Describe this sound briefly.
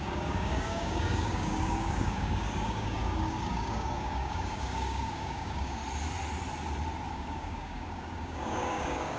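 Tram pulling away and running on street track: the electric traction motors' whine rises in pitch as it speeds up, over a steady rumble of wheels on the rails.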